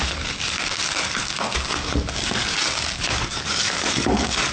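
Packaging crinkling and tearing in many short, scratchy crackles as it is picked and ripped open with a fishing hook.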